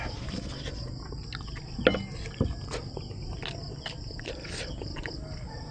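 Close-up eating sounds: mouth clicks and a spoon set down with a sharp clack about two seconds in. Near the end comes a loud slurp of tinola chicken broth drunk from a glass bowl. Insects keep up a steady high drone behind.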